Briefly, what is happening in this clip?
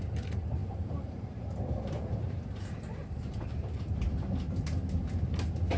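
Cabin sound of an InterCity train running on the rails: a steady low rumble with scattered clicks and knocks from the wheels over rail joints and switches.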